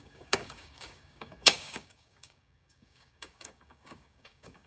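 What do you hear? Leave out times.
Sharp plastic clicks and snaps of a trim tool prying out the plastic push-pin clips along the top of a Jeep Wrangler JK grille. The clips are brittle and break as they come out.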